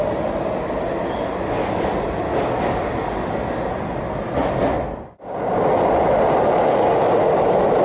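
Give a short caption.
New York City subway train running through an underground station, a loud steady rumble of steel wheels on rail.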